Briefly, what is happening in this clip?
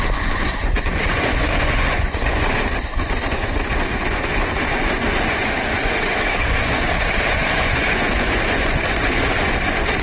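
Wind buffeting the microphone at speed, with inline skate wheels rolling and hissing over wet asphalt.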